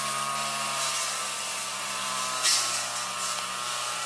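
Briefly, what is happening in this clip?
Engine-driven brush cutter running at high speed.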